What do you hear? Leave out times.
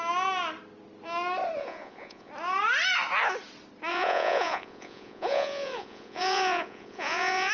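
Five-month-old baby fussing.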